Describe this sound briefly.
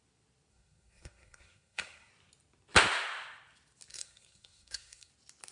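Scissors cutting open balloons stuffed with confetti.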